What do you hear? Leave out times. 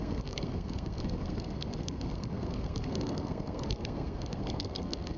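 Steady wind rush buffeting a bike-mounted action camera's microphone while riding at speed in rain, with a constant fine crackle of raindrops striking the camera.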